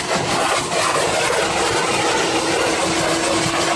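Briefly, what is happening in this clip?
Wet/dry shop vac sucking water out of a soaked car carpet, its motor humming steadily under a rough, uneven rush of air and water as the nozzle is dragged across the wet floor.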